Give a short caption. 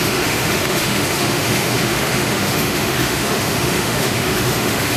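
Green bell pepper pieces simmering in liquid in an uncovered frying pan: a steady bubbling sizzle as the pan juices boil off.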